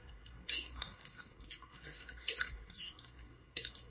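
Close-up eating sounds of a person chewing a mouthful of instant noodles in soup: wet mouth smacks and chewing noises in a string of short, irregular clicks, the sharpest about three-quarters of a second in.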